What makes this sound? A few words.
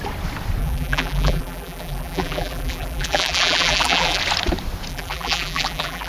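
fish splash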